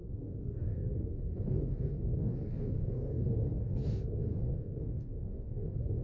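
Wind buffeting the microphone during a ride, a steady low rumble, with a brief high hiss about three and a half seconds in.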